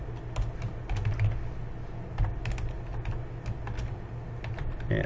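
Typing on a computer keyboard: an irregular run of quick keystrokes.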